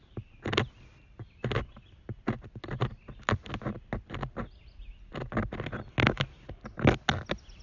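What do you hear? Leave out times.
Pine sawyer beetle larva chewing the wood under the bark of a cut pine log.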